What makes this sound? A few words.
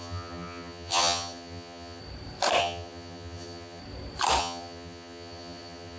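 slime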